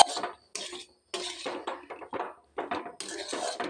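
Flat metal spatula scraping and knocking against a metal kadai as it stirs a dry spiced potato filling. There is a loud scrape at the start, then a run of short, irregular strokes.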